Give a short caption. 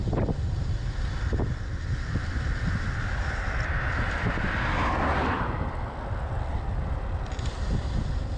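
Wind buffeting the action camera on a fast road-bike descent: a heavy, gusty rumble.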